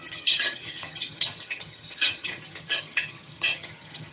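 Metal spatula scraping and tapping against a metal kadai while stirring dried red chillies in oil: sharp, irregular scrapes and clicks, roughly two a second.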